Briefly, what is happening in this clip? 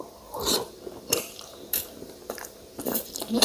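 Close-miked eating sounds: a man chewing chicken from a curry, eaten with his fingers.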